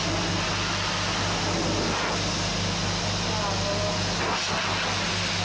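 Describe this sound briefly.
High-velocity dog dryer (force blower) running steadily, blowing air through its corrugated hose onto a wet dog's coat: a continuous rush of air over a steady low motor hum.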